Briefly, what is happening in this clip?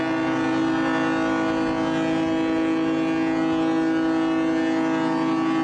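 Many ships' horns on the river sounding together in a sustained salute, a steady chord of several pitches held throughout without a break.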